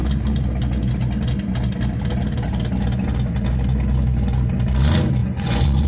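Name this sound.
car engine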